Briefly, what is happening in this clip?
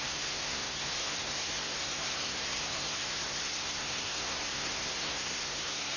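Steady hiss of television static: the white noise of a TV receiving no signal.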